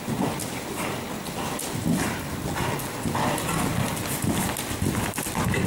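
Hoofbeats of a mare cantering on sand arena footing: a run of thuds, heaviest near the end as she takes off over a jump.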